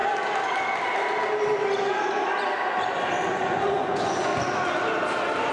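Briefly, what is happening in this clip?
Game sound of an indoor futsal match: players' and spectators' voices echoing in the hall, with the ball being kicked and bouncing on the wooden court.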